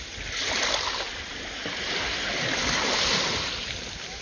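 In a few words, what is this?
ocean waves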